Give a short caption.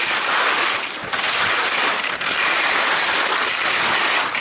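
Skis scraping and carving over groomed piste snow during a downhill run.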